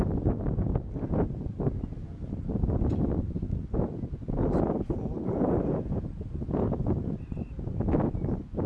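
Wind buffeting the microphone: an irregular, gusting rumble, loud and heavy in the low end.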